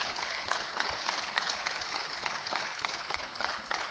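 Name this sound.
applause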